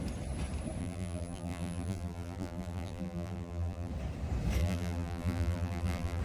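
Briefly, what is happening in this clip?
Hong Kong Light Rail Phase 1 light rail vehicles running on the track with a steady low rumble.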